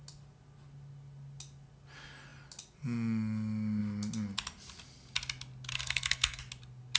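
Typing on a computer keyboard in bursts, heaviest over the last couple of seconds. A man's voice hums a steady 'hmm' for about a second and a half near the middle, falling in pitch as it ends.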